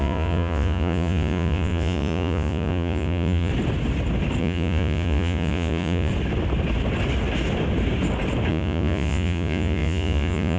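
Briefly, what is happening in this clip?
A passenger train running along the track, heard from on board. Its wheels and carriages make a steady, loud rumbling noise.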